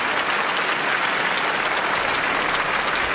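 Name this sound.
applause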